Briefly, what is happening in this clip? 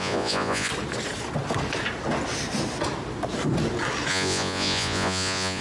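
Light taps, clicks and paper handling at a desk.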